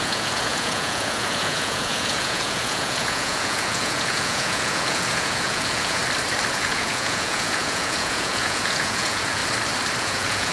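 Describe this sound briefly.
Steady rain falling onto shallow runoff water flowing over the ground: an even, unbroken sound of many small splashes.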